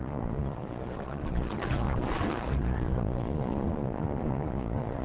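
Gulf surf washing ashore with wind buffeting the microphone; a wave surges louder about two seconds in. The sound cuts off suddenly just before the end.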